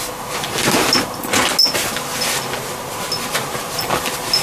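Heavy denim jacket being handled and folded: soft fabric rustles and swishes, with a sharp click a little under two seconds in and a few light ticks afterwards.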